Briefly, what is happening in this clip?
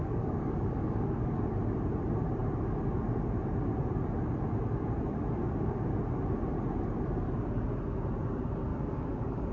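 Steady cabin noise of an Airbus A330-900neo in flight, the even drone of engines and rushing air.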